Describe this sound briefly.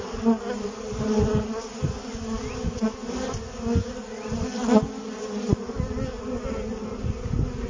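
Honey bees buzzing at a hive entrance: a steady, low wingbeat hum from many bees flying in and out, with brief louder moments and soft low knocks scattered throughout.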